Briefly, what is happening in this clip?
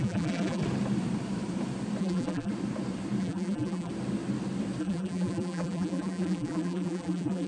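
Steady low engine drone with road noise, heard from inside a car's cabin at slow, even speed.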